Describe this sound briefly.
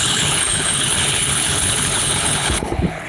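Ferguson TEA20 grey tractor's four-cylinder petrol engine being started.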